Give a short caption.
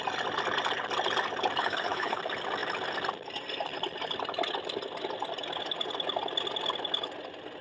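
Model Class 37 sound decoder playing its English Electric V12 diesel engine sound through the loco's small speaker, held stationary and worked hard.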